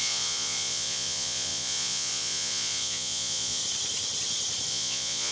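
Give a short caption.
Large wood band saw running and ripping a log lengthwise: a loud, steady high hiss of the blade cutting through the wood, with a faint whine that comes and goes.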